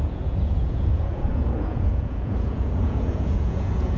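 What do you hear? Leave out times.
Outdoor city street ambience: a steady low rumble with no distinct events.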